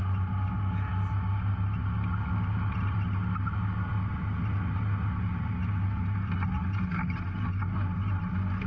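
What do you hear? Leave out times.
Off-road vehicle engine running steadily, heard on board while riding a trail.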